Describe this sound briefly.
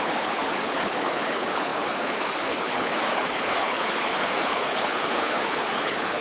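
Ocean surf washing against the shore as a steady rush.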